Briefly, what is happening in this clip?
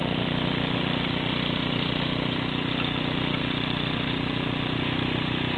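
Two-stage snowblower's engine running steadily under load as it clears and throws snow.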